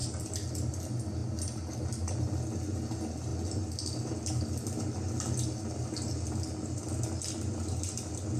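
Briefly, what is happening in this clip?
Fire crackling: a steady low rumble and hiss with scattered sharp crackles and pops.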